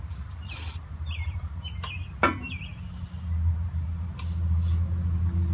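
A steady low engine hum, growing a little louder in the second half, with a few sharp clicks and clinks of handled tools or parts: one at the start, another just under half a second in and a ringing one about two seconds in.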